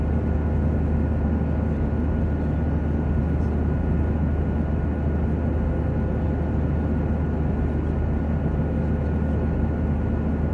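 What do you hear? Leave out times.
Steady drone of an airliner heard from inside the cabin in cruise flight: engine and airflow noise with a deep hum and a faint high, steady whine.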